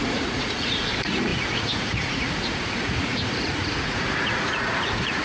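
Scattered short bird chirps over a faint low outdoor hum, with one sharp click about a second in.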